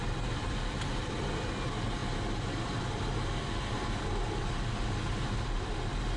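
Steady rush of air over the canopy of an ASW 20B sailplane in unpowered gliding flight, heard inside the cockpit: an even low rumble with a hiss over it.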